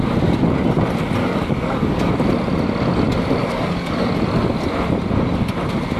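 A John Deere tractor's diesel engine running steadily at road speed a few metres away, heard as an even rumble mixed with wind buffeting on the microphone of a moving vehicle.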